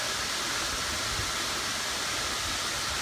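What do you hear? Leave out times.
Blower fan of a Gemmy Snoopy Sno-Machine Christmas inflatable running, a steady rush of air with a faint high steady tone.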